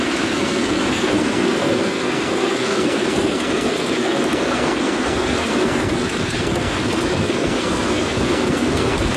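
Miniature railway train running along the track, heard from a riding car behind a miniature BR class 20 electric locomotive: the steady running noise of its wheels on the rails.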